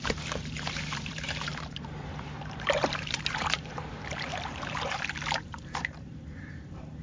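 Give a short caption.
Wet, gritty sandy block crumbled by hand, the grit and crumbs falling into a basin of muddy water with a continuous crackle of small grainy crunches and splashes, busier in bursts.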